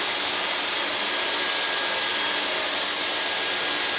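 Dyson Airwrap hair styler blowing hot air through its curling barrel on high heat and the middle setting: a steady airy hiss with a faint high motor whine.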